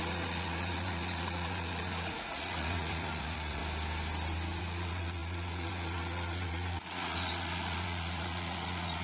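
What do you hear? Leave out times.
A bulldozer's diesel engine running steadily.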